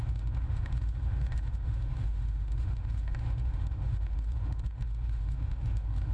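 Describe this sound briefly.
Wind buffeting and road vibration picked up by a GoPro on a bicycle mount while riding: a loud, steady low rumble.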